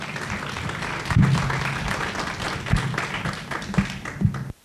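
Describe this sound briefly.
Audience applauding, with a few dull thumps mixed in.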